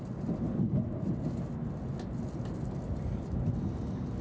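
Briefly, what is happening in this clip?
Steady low rumble of a JR Central N700 Series Shinkansen heard inside the passenger cabin as the train runs into a station, slowing to stop.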